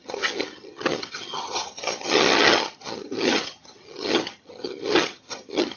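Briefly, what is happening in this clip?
Bites and chewing of crushed and frosted ice: repeated irregular crunches and crackles, with stretches of dense, continuous crunching.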